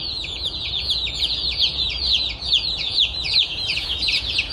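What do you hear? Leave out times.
A brood of young chicks peeping without a break: many high, short, falling peeps overlapping.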